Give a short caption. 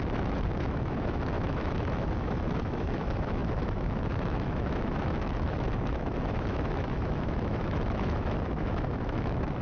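Steady rush of a car driving at speed on a wet road: tyre and spray noise with wind buffeting the microphone.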